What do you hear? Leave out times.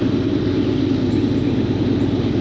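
Diesel locomotive engines running steadily and growing louder as they approach, with birds chirping throughout.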